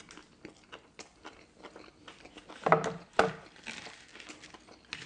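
Close-up chewing of a sushi roll topped with crispy tempura flakes and spicy mayo: irregular small crunches and wet mouth clicks, with two louder mouth sounds a little past two and a half seconds in.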